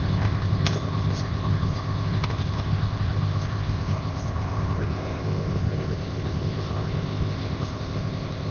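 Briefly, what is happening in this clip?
Tow truck's engine idling steadily with a low, even hum.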